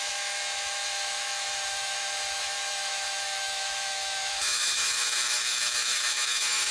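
Makita cordless drill-driver running steadily with a hex bit, driving in the bolts of a furling unit's housing. Its whine shifts in pitch and gets a little louder about four and a half seconds in, then stops abruptly.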